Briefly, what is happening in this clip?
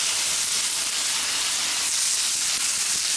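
Entrecôte steaks sizzling steadily on a hot wood-fired steel fire plate, freshly laid on to sear.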